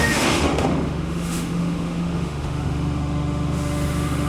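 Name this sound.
subway train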